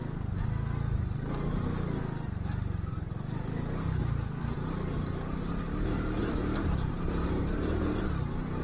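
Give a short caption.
Racer moped engine running under load in a low gear over a bumpy track.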